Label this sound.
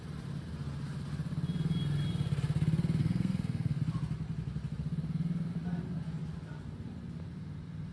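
vehicle engine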